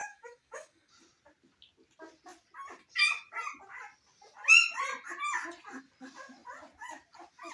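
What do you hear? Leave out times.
Young Cane Corso puppies whimpering and squeaking in a near-continuous chorus of short high cries.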